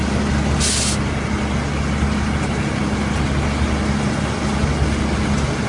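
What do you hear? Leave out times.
Self-propelled combine harvester's diesel engine and threshing machinery running steadily under load while cutting rice, a constant low drone.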